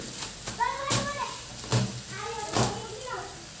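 Hands slapping and crushing a hot, freshly cooked porotta on a kitchen counter to open its flaky layers: three sharp slaps a little under a second apart. Voices are heard between the slaps.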